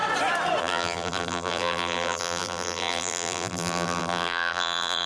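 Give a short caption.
Live sound of an indoor futsal match in a large, echoing hall: the ball being kicked and bouncing on the hard court, with players shouting to each other throughout.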